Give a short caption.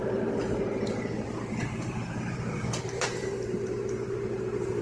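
Steady droning hum of a dense mass of honeybees crowding a glass observation hive, with bees on the wing around it. A few sharp clicks break through.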